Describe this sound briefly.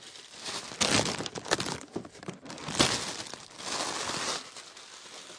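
Cardboard boxes being handled, slid and set down on a table.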